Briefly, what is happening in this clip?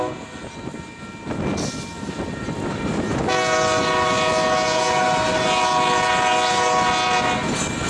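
Union Pacific diesel locomotive sounding its horn in several blasts as a freight train passes.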